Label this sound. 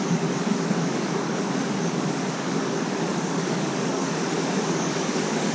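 rushing water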